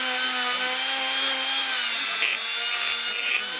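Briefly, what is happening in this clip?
Cordless Dremel rotary tool running at high speed for metal polishing, a steady high whine.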